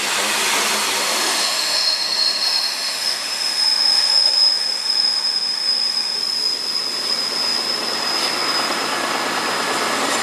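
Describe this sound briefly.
Freight train boxcars rolling past on a curve.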